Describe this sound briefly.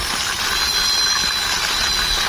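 Plastic toy army jeep pushed by hand over concrete, its geared friction motor whirring with a fast ratcheting clatter.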